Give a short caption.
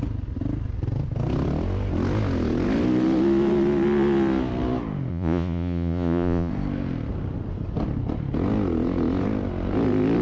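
Motocross bike engine revving hard and easing off over and over.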